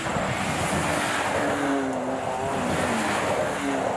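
Ram 1500 RHO pickup's twin-turbo 3.0-litre Hurricane High Output inline-six running hard, its pitch rising and falling as it revs, over heavy tyre and road noise.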